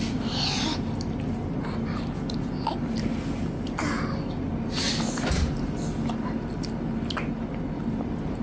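A baby gumming and mouthing food, with small wet smacks and clicks, and a single dull thump about halfway through, over a faint steady hum.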